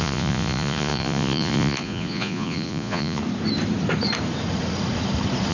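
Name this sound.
bird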